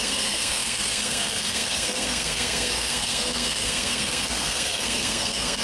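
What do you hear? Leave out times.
Several wind-up Capsule Plarail toy trains running round a small plastic track.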